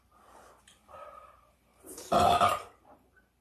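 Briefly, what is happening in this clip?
A person burping while eating.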